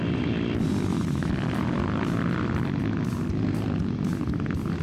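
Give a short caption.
Motocross dirt bike engines revving up and down as riders race around the track, the pitch rising and falling with throttle and gear changes.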